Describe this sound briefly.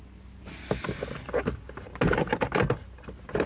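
Hard plastic dashboard trim cover of a Citroën C4 Picasso being pushed and worked back into place by hand: repeated clattering knocks and clicks of plastic on plastic, in bouts with short pauses.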